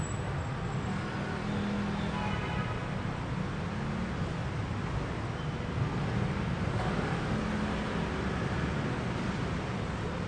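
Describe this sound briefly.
City road traffic: a steady low rumble of cars, buses and motorbikes crawling in congestion.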